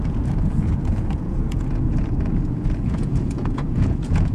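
Car driving on a road, heard from inside the car: a steady low rumble of engine and tyres, with a few short clicks and knocks near the end.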